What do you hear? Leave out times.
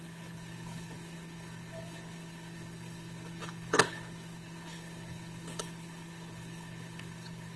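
Steady low hum of a running computer, typical of its cooling fan.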